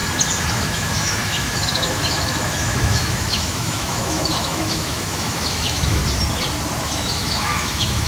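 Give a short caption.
Outdoor ambience of small birds chirping in short, scattered calls over a low steady rumble.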